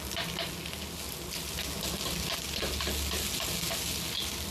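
Egg fried rice sizzling in a hot wok as it is stirred with chopsticks. The chopsticks click sharply against the pan at irregular moments, about ten times.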